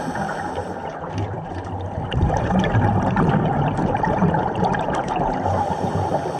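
Underwater ambience picked up by a camera in its housing on a scuba dive: a steady, muffled wash of water noise.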